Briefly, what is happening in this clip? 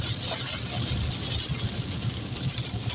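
Heavy rain pattering on a car's windshield and roof, heard from inside the moving car over steady engine and tyre noise on the wet road.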